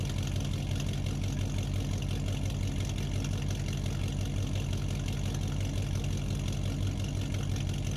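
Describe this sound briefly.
Muscle car engine idling steadily in a large room, an even low-pitched running with no revving.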